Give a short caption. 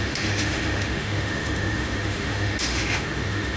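A stew of chicken and vegetables in tomato sauce simmering and squelching in a wok as it is stirred, with a few sharp clicks of the utensils against the pan.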